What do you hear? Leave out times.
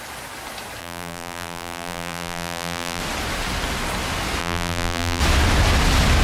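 Tornado soundscape of rushing wind.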